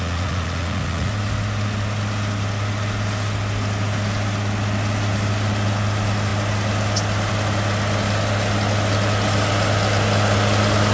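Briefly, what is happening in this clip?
New Holland T6080 tractor's diesel engine running at steady working revs while it drives a Kuhn FBP round baler-wrapper, a steady low hum.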